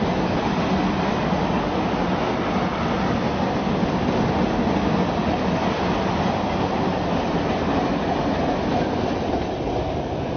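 Freight train of loaded-looking hopper wagons rolling past on a curve: a steady rumble of wheels on rail with clickety-clack. Near the end the last wagon passes and the noise thins out.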